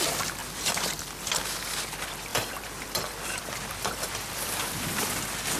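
Maize leaves rustling and crackling as a person moves among the tall plants, with irregular sharp snaps over a steady rustle.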